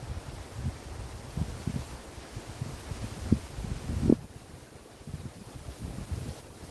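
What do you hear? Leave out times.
Wind gusting on the microphone.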